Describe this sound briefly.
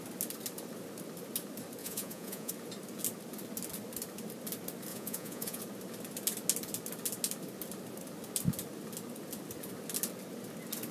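Cocker spaniel puppy scampering on carpet: faint, irregular light ticks and pattering from its paws, over a steady low room hum.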